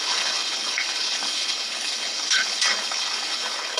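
Food-processed potatoes deep-frying in hot oil in a pot, a steady sizzle. A utensil clinks against the pot a few times, twice in quick succession about two and a half seconds in; the fries are nearly done.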